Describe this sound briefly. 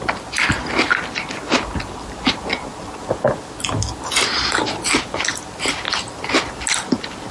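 A person chewing and biting pieces of fruit: faint, irregular crunches and wet mouth clicks.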